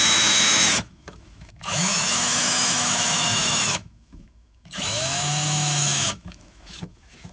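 Cordless drill-driver running in three short spurts, each spinning up to a steady whine and then stopping, driving the light switch's mounting screws back in over spacers. The first run stops about half a second in, the second runs from about one and a half to three and a half seconds in, and the third from about four and a half to six seconds in.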